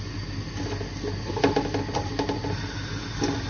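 Chopped onions, green chilies and cumin seeds sizzling in hot oil in a large aluminium pot, a steady hiss. A wooden spoon stirs them, scraping against the pot a few times around one and a half and three seconds in.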